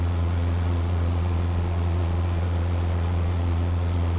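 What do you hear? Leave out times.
Single-engine light aircraft's piston engine and propeller droning steadily in flight, heard inside the cockpit, with a strong deep hum and even cabin noise over it.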